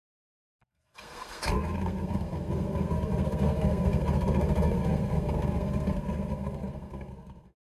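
A car engine starting up about a second in and catching with a burst, then idling steadily until it fades out near the end.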